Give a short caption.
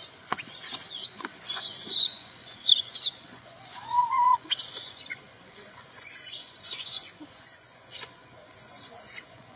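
Infant long-tailed macaque crying.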